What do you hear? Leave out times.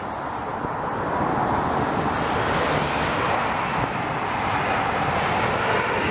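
A British Airways Boeing 787's Rolls-Royce Trent 1000 jet engines passing low overhead on final approach: a heavy rushing roar with a wavering whine that builds, peaks as the jet goes over, and eases away.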